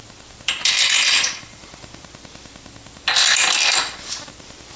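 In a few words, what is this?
bolts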